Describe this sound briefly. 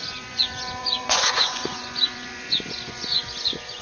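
Distant drone of the Versa Wing's electric motor and propeller in flight, a steady hum of several tones that shifts slightly in pitch with the throttle.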